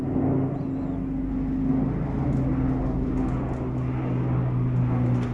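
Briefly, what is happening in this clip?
Steady low mechanical hum of a running machine with a faint noise bed.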